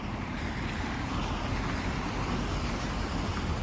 Sound effects > Vehicles
Car-passing 23
car, drive, engine, hervanta, outdoor, road, tampere